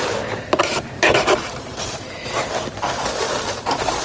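A hand rummaging through crinkle-cut paper shred filler in a cardboard box: faint rustling and crinkling, with a few louder rustles in the first second and a half.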